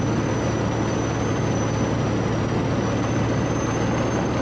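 A vehicle driving along a gravel road: a steady low engine drone mixed with an even rush of tyre and road noise.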